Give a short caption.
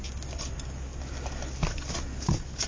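Scattered sharp taps and clicks on wooden plank boards.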